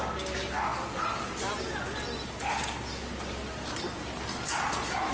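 Indistinct distant voices calling out in short bursts, about a second in, near three seconds and near five seconds, over a steady low hum.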